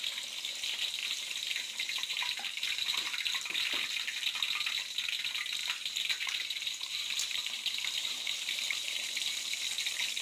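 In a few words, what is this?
frying fish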